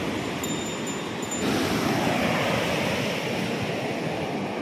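Sea surf breaking and washing up a sandy beach, a steady rushing noise that grows louder about one and a half seconds in.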